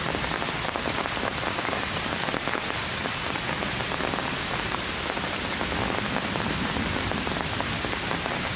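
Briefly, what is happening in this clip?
Heavy rain falling steadily on forest foliage, an even hiss of drops on wet leaves.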